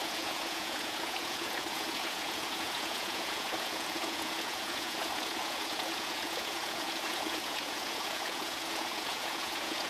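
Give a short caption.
Water pouring from a bamboo spout and splashing into a shallow pond, a steady rush of falling water.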